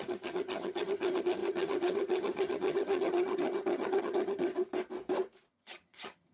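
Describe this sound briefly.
A saw blade cutting through a fibreglass armour shell along its seam, in fast, even rasping strokes.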